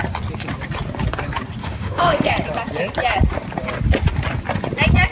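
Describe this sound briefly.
Horses' hooves clip-clopping at a walk on a dirt track, a run of irregular footfalls.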